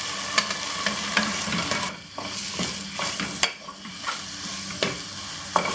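Onion-tomato masala sizzling in oil and ghee in a pressure cooker as powdered spices are stirred in, with a wooden spatula scraping and tapping against the pot. The sizzle is steady at first and grows quieter about one and a half seconds in, leaving the spatula's strokes more prominent.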